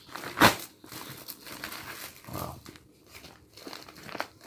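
Paper courier envelope being handled and torn open by hand. There is one sharp, loud paper burst about half a second in, then softer crinkling and rustling.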